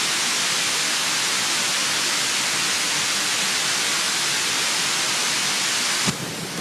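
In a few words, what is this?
audio hiss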